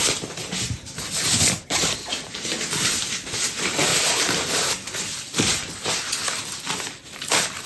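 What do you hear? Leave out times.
Nylon packing cubes rustling and crinkling as they are handled and packed into a hard-shell suitcase, with scattered clicks and knocks of the case and its fittings.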